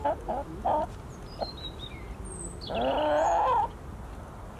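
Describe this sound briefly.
Domestic chickens clucking as they forage.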